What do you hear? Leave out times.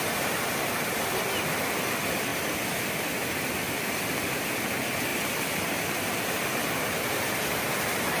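Muddy floodwater rushing in a swollen river channel.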